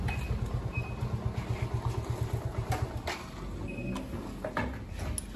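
A motor running with a fast, even low pulse that stops about three and a half seconds in, followed by several sharp clicks and knocks.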